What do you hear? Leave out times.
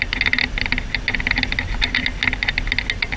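Rapid, irregular clicking and light rattling inside a moving van.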